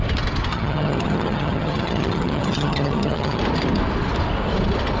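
Bicycle ride heard through a chest-mounted GoPro HERO7: steady wind and road rumble on the microphone, with scattered light clicks and rattles from the moving bike.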